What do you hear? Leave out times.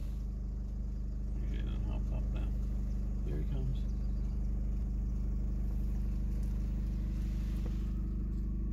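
Car engine idling with a steady low hum, heard from inside the car.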